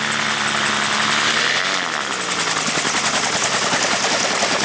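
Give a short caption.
Magni M16 gyroplane with a Subaru engine and pusher propeller, on a low landing approach.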